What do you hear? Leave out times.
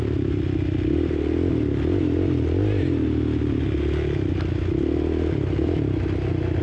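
Four-wheeler (ATV) engine running loudly at a steady idle, its pitch wavering slightly with light throttle blips.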